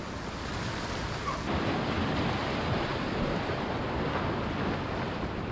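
Ocean surf surging and washing through a rocky gully, a steady rush of water that swells louder about one and a half seconds in.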